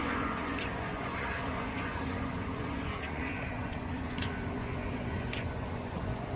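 Outdoor ambience with a low steady rumble and a pitched hum that fades out in the first few seconds. Light taps recur about once a second, in step with footsteps on a brick-paved path.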